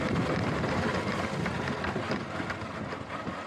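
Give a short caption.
Small electric RC trail truck driving over dirt and tree roots: a thin motor and gear whine with scuffing, ticking and knocks from the tyres and chassis on the ground.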